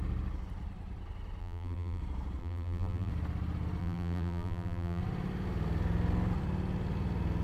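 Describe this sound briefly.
Honda X-ADV 750's parallel-twin engine running under way, heard from a camera on the bike.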